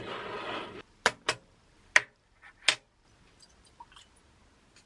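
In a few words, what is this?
moka pot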